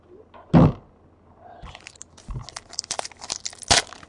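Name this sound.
card pack wrapper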